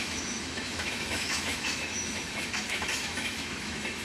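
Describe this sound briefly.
LHB passenger coaches passing at close range.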